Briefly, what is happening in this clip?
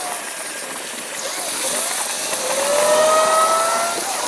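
Vacuum cleaner running with a steady hissing rush of air, its motor pitch sliding up and down as the nozzle sucks up shards of a broken window.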